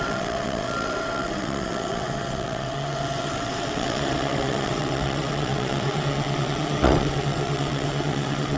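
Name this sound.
mining excavator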